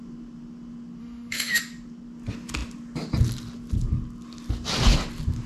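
A smartphone camera's shutter sound about a second in, followed by scattered knocks and rubbing as the fish is handled and shifted on the plastic board, over a steady low hum.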